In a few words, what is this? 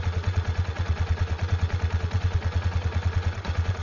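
motorcycle engine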